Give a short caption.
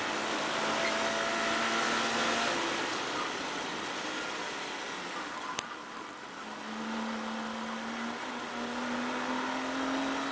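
Porsche Cayman race car's flat-six engine heard from inside the cockpit, under heavy road and wind noise at high speed. The engine eases off as the car brakes for a corner.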